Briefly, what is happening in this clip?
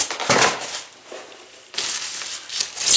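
Large plastic bag crinkling and rustling as it is grabbed and pulled, in a few bursts.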